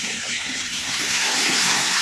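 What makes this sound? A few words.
river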